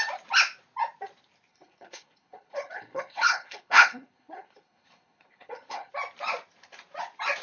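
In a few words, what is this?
puppy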